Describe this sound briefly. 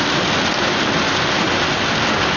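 Heavy rain beating on a small kei van's windshield and roof, heard from inside the cabin as the van drives on a wet road.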